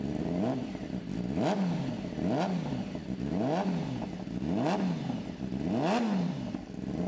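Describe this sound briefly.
BMW S1000RR inline-four sportbike engine revved through an Austin Racing CS stubby exhaust can with no dB killer fitted.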